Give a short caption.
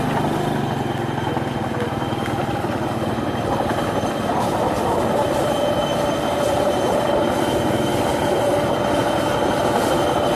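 New Holland rice combine harvester driving along the road, its engine and running gear making a loud, steady mechanical rattle.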